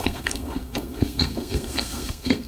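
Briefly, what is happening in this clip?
A person chewing food close to the microphone: a steady stream of small, sharp wet clicks and smacks from the mouth.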